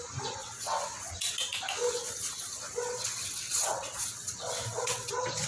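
Small dog whimpering in short, repeated whines while it is held and dosed with liquid dewormer from a syringe; a quick run of sharp clicks about one and a half seconds in.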